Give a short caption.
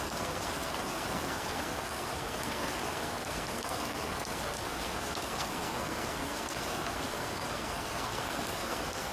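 Steady rain falling, an even hiss dotted with scattered sharper ticks of individual drops.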